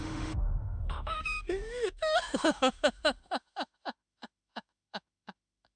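A man's maniacal cackling laughter. About two seconds in it breaks into a run of sharp 'ha' bursts, about three a second, which grow fainter and die away near the end.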